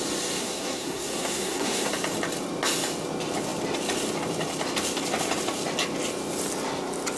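Dry wine yeast shaken from a foil sachet into a glass jug of apple juice: faint rustling and small ticks over a steady hiss, with one sharper tick about two and a half seconds in.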